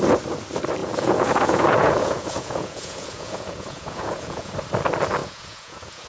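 Wind buffeting the microphone outdoors, a rough, gusting rush that swells loudest about two seconds in and then eases.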